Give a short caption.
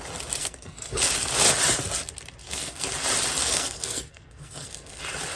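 Packaging crinkling and rustling in irregular bursts as it is handled and unwrapped.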